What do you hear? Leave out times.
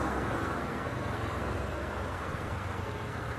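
Road traffic noise.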